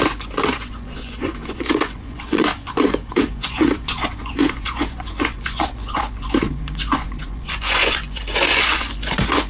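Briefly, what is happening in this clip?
A person biting into and chewing a slab of freezer frost close to the microphone.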